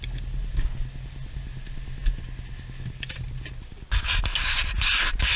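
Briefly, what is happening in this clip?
Low steady hum of the Mustang GT's 5.0 V8 idling with a few light clicks.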